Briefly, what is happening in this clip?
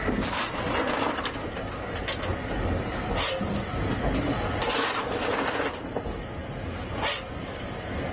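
Irregular scraping and clatter of a steel coal shovel on coal and on the steel footplate as a CGR 6th Class steam locomotive's firebox is fired, over a steady low rumble.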